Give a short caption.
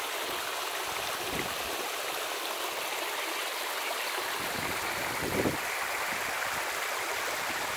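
Shallow water running and splashing over rocks in a small stream: a steady, even rush.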